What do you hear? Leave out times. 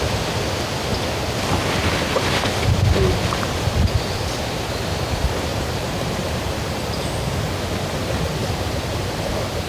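Steady rushing wind noise outdoors.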